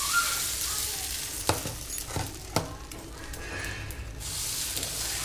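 Dosa batter sizzling on a hot tawa as it is poured on and spread with a steel ladle, with three sharp clicks of the ladle against the pan about one and a half to two and a half seconds in.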